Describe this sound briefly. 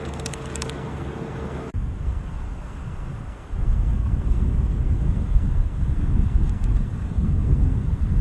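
Wind buffeting the microphone in uneven low rumbles.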